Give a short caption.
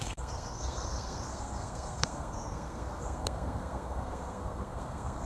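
Small birds chirping over a steady background rush.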